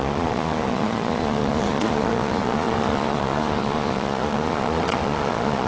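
A steady mechanical hum holding one constant tone, with two light sharp clicks, about two and five seconds in.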